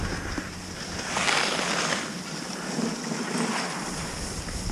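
Skis hissing and scraping over packed piste snow, with wind rushing on the camera's microphone; a louder scrape about one and a half seconds in.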